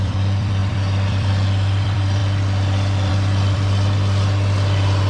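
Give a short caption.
John Deere 4430 tractor's turbocharged six-cylinder diesel engine running at a steady working speed while pulling a round baler. The sound changes abruptly a few times.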